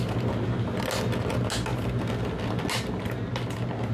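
Clear plastic clamshell blister trays being handled, crinkling and clicking, with a few sharp snaps. The loudest come about a second in and again near three seconds in.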